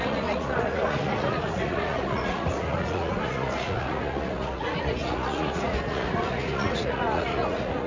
Κεντρική Πλατεία Πτολεμαΐδας, Martiou, Ptolemaida, Greece - Against War
Αποκεντρωμένη Διοίκηση Ηπείρου - Δυτικής Μακεδονίας, Ελλάς, 2 February, 23:54